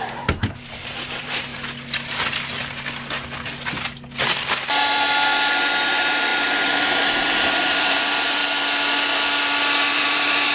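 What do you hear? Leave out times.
A hand-held electric hair dryer blowing steadily, a motor hum under the rush of air.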